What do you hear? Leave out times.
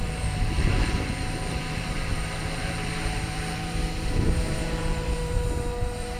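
Align T-Rex 500 electric RC helicopter flying at a distance, its motor and rotor making a steady whine that drifts slightly in pitch.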